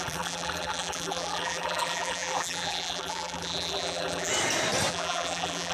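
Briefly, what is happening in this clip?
Indoor volleyball rally: the ball being struck with sharp smacks and sneakers squeaking on the court in short high chirps, over the chatter of many people echoing in a large hall.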